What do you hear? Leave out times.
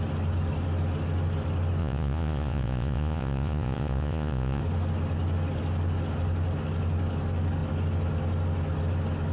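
Boat engine running steadily: a loud, even, low drone with a constant hum.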